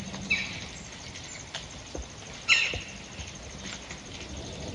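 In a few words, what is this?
bird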